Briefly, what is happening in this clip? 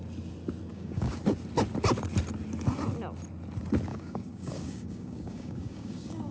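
Handling noise from a recording phone in a backpack: fabric rubbing and knocking against the microphone.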